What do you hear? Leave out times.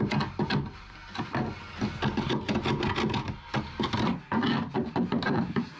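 A screwdriver scraping and picking at the stripped steel floor pan of a Jeep Cherokee XJ in quick, irregular strokes, clearing coating and debris before corrosion is sanded back.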